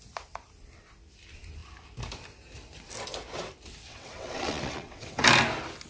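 Handling noise of a plastic Brother P-touch handheld label maker: a couple of small key clicks early, then scuffing and rubbing as the device is pressed and shifted in the hands, loudest shortly before the end.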